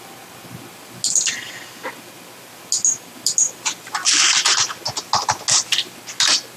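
Computer keyboard typing, faint: a few separate keystrokes, then a quick run of keys in the second half.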